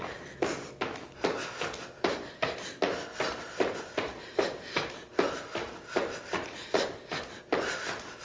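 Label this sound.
footsteps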